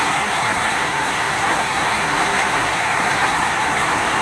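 Mount Washington Cog Railway diesel locomotive M2's engine running steadily, a constant drone with no change in pitch.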